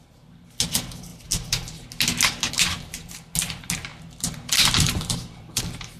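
Crinkling and crackling of a stiff black pouch being handled and worked open by nitrile-gloved hands: an irregular run of sharp crackles starting about half a second in.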